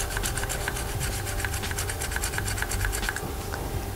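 Fibreglass scratch pen scrubbing back and forth over corroded copper traces on a circuit board, faint rapid scratchy strokes that stop a little over three seconds in. It is scraping off oxide and lifted coating to bare the copper underneath.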